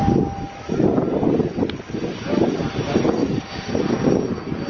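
Twin-engine business jet's turbofan engines running as it rolls along the runway, an uneven, pulsing rumble that swells and drops about once or twice a second.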